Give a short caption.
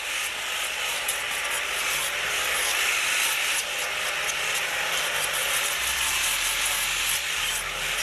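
Wood being abraded: a steady rasping hiss as the carved pine Christmas tree is worked over with a hand-held tool.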